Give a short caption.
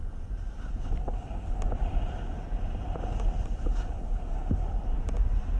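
Wind buffeting the camera's microphone during a downhill ski run, a steady low rumble, with the hiss and scrape of skis on packed snow swelling and easing through the turns.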